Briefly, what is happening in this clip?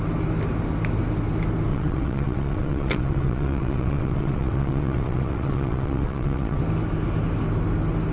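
A steady low mechanical hum, like an idling engine or running machine, with a few faint clicks as gloved hands bundle wiring.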